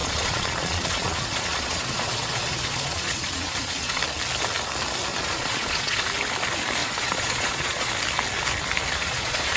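Splash pad fountain jets spraying and water pattering on concrete, a steady hiss of falling water.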